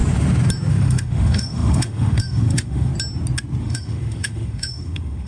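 A silver-plated Zippo lighter's lid being flicked open and snapped shut again and again, about three sharp metallic clinks a second with a short bright ring after each. The lighter is being tested for its characteristic clink, which sounds fine, on an unrepaired lighter.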